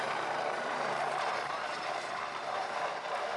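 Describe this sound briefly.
Eurocopter EC145 twin-turbine helicopter flying overhead: a steady rotor and turbine noise that holds at a constant level.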